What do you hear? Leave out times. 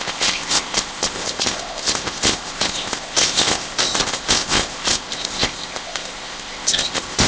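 Dry leaves, twigs and loose soil rustling and crackling as the ground is dug into by hand and with a stick, full of quick snaps and clicks.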